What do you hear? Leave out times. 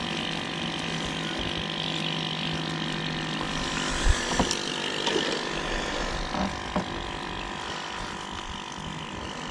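Steady hum of a small electric motor on a fishing boat.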